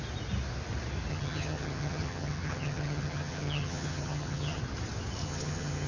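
Steady low wind rumble on the microphone, with a bird's short descending chirps repeating about once a second.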